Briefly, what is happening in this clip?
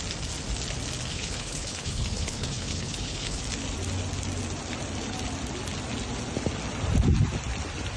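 Heavy rain pouring onto a paved street, a steady hiss.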